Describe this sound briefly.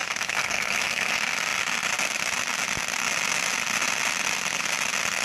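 A ground firework fountain burning: a steady hiss of spraying sparks, dotted with small crackles.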